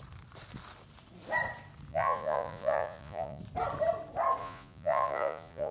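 A dog barking in a run of short, high-pitched barks, about two a second, starting about one and a half seconds in.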